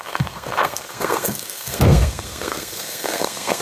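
Footsteps on a dirt track, with a car door shut with a single loud thump about two seconds in.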